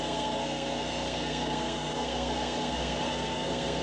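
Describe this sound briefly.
Evolution cold-cut chop saw running steadily while its blade cuts through steel flat bar, a constant machine drone with several steady tones.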